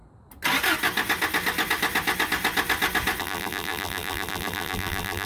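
Toyota 22R four-cylinder engine being cranked by its starter motor, starting about half a second in with an even, rapid chug of roughly eight to ten pulses a second. It turns over without catching: a part needed for it to run had been left off.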